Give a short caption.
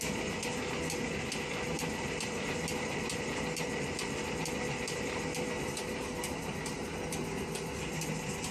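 Stanko 7A420 vertical slotting machine running its table power feed at the minimum feed rate.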